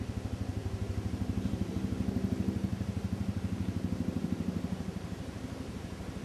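A motor vehicle engine running with a fast, even throb, growing louder to a peak about two to three seconds in and then easing a little.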